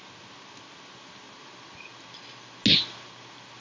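A small tactile pushbutton on a breadboard pressed down once with a single short, sharp click about three seconds in, the press that switches the LCD to 'switch ON'. Before it, just two faint ticks of fingers on the breadboard.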